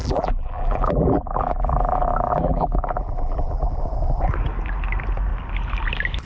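Lake water sloshing and splashing around a submerged GoPro as a smallmouth bass is released by hand, heard as a muffled, rumbling underwater sound with scattered knocks. Sharper splashes come near the end as the camera breaks back out of the water.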